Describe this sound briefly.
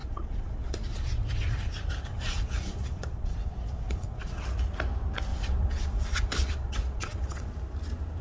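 Workbench handling noises.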